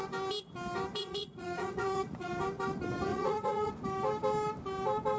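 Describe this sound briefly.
Multi-tone telolet horn on a Toyota Kijang Innova, driven by a telolet module, playing a fast tune of short stepped horn notes with a few longer held ones.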